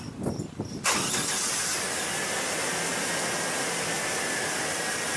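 1989 Chevy truck's 4.3 V6 engine cranking on the starter and catching just under a second in, then running steadily. The engine is running on a carburetor that replaced its throttle-body fuel injection, primed with gas poured into the carburetor.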